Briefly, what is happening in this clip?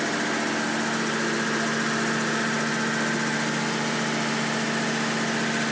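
John Deere 50 kW generator's engine running at a steady speed, with a constant hum that does not change in pitch.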